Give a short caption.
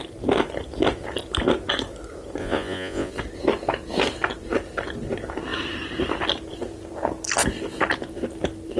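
Close-miked eating of chicken curry with puri: steady chewing and biting, full of frequent sharp wet mouth clicks and small crunches. A faint steady hum runs underneath.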